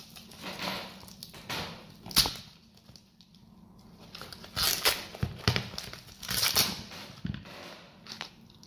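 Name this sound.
peel ply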